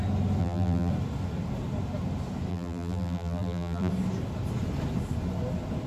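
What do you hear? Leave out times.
A vehicle's engine drones steadily, heard from inside the cabin while driving.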